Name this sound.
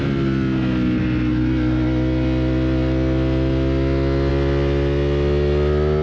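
motorcycle engine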